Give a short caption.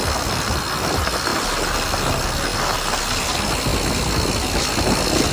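Mountain bike rolling fast down a dirt forest trail.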